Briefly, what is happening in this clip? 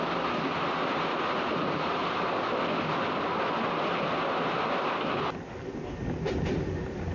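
Chichibu Railway electric train heard from inside the car while running: steady wheel-on-rail rumble with clickety-clack over the rail joints.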